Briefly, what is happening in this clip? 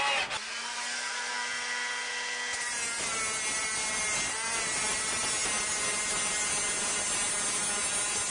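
A cordless drill whines as it bores holes into a hardwood hatch frame piece.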